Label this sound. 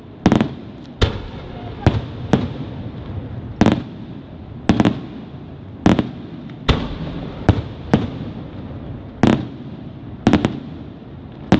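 fireworks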